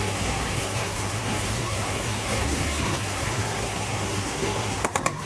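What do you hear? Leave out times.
Pork and eggplant stir-frying in a frying pan: a steady, dense sizzle and crackle of hot oil.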